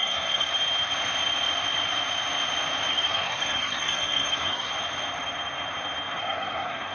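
Jet engine of a jet-powered semi truck running hard while parked, flames shooting from its exhaust stacks: a loud, steady roar with a high whine that fades near the end.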